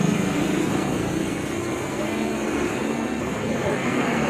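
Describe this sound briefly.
Jeepney engine running under steady road and traffic noise heard from inside the open-sided passenger cabin.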